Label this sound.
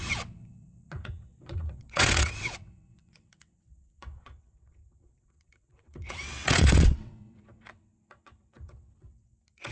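impact wrench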